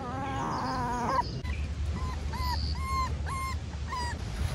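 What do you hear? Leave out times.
A puppy whining.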